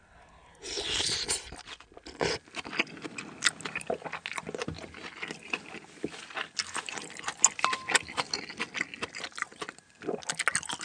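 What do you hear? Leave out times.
Close-miked mukbang eating sounds: wooden chopsticks and a spoon clicking and scraping in a ceramic bowl of pork-and-rice soup (dwaeji-gukbap), with wet chewing and crunching.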